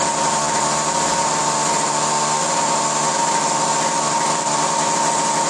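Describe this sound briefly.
ASP 56 model aircraft glow engine spinning its propeller at steady high speed, a loud, high-pitched buzz, on its first run on a test bench.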